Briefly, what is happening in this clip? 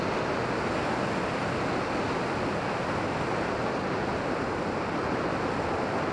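Steady rush of wind across the microphone of an onboard camera on an RC glider in flight, an even roar with no breaks.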